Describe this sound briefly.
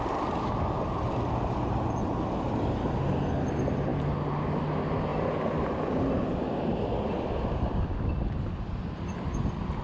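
Steady rumble of riding a 48 V fat-tire e-bike along a sidewalk, with road traffic passing on the adjacent street.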